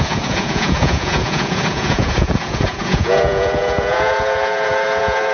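NSWGR 30 class steam locomotive passing close by with its exhaust beat and wheel and rail noise. Then its steam whistle sounds a long chord of several notes, starting about three seconds in and stepping up to a higher, fuller chord about a second later.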